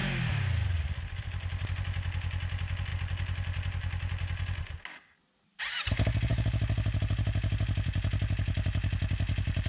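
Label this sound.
motorcycle exhaust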